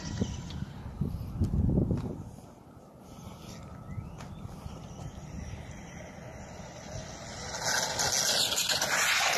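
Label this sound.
RC car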